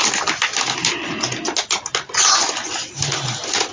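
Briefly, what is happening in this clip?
A sheet of paper being folded and creased by hand: quick, crisp rustles and clicks.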